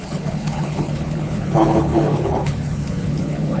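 A motor vehicle's engine running steadily and growing slightly louder, with a brief voice about two seconds in.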